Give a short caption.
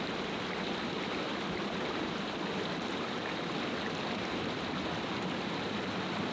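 Mountain stream rushing over rocks: a steady water noise.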